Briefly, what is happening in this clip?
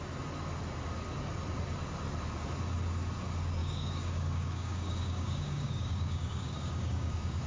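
A Chiltern loco-hauled train rolls slowly past, with its Class 68 diesel-electric locomotive (a Caterpillar V16 engine) running at the rear. The deep engine hum grows louder as the locomotive draws near.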